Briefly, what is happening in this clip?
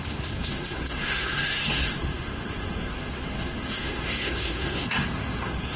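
Black marker pen hatching on paper, faint.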